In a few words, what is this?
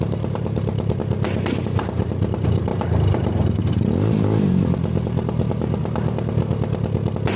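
scooter exhaust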